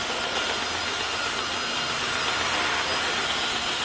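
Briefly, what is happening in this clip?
Tineco Floor One S3 cordless wet-dry floor washer switched on and running as it washes a laminate floor: its suction motor and spinning brush roller give a steady rushing noise with a high whine over it.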